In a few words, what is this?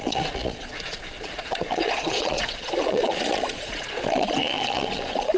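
kayak paddle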